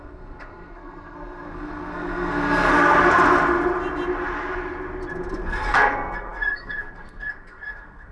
Batman Bridge, Tasmania, logging truck
Hillwood TAS, Australia